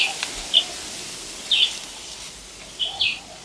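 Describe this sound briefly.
A bird chirping over and over.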